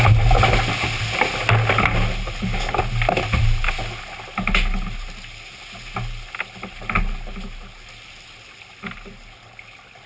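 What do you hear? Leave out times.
Inside a yacht's cabin during a capsize: seawater rushing and streaming in over the interior with a low rumble, and scattered knocks and clatters.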